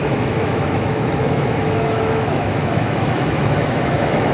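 Cercanías commuter train running at speed through a short tunnel, heard from inside the carriage: a steady rumble of wheels and running gear, with a faint whine held for a couple of seconds near the start.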